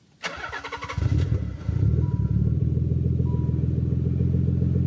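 An engine starting: it cranks and catches about half a second in, runs roughly for a second or so, then settles into a steady, even idle.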